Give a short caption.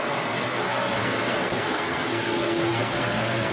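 Model trains running on the layout's track.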